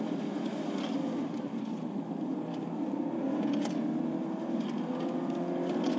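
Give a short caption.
Car engine heard from inside the cabin during a timed autocross run, rising in pitch and easing off again and again as the car accelerates between cones and slows for corners, with scattered short sharp clicks.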